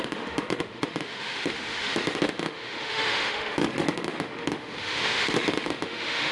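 Fireworks display: an irregular string of sharp bangs and pops from bursting shells, some in quick clusters, with swells of crackling hiss between them.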